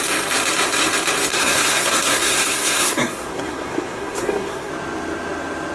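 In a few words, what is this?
arc welding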